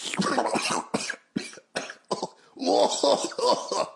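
A man coughing and spluttering on a mouthful of milk: a run of short, harsh coughs, then pitched vocal sounds from about two and a half seconds in.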